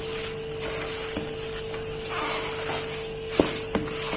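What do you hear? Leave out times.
Wet squelching and squishing of a hand kneading grated potato into thick chickpea-flour batter in a stainless steel bowl, in irregular, repeated strokes.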